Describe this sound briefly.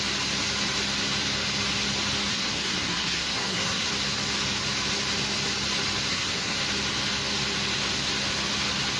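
Machinery running steadily: a constant mechanical hum with a faint high whine, no stitching rhythm.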